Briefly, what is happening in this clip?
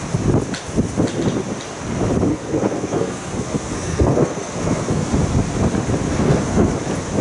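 Loud rumbling wind noise buffeting the microphone, over the irregular muffled thuds of a horse cantering and jumping on an arena's sand surface.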